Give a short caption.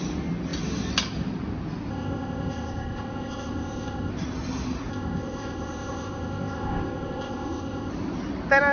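Steady low hum of a restaurant's ventilation and extractor hood over a buffet counter, with a few light clicks and clinks of dishes and serving utensils.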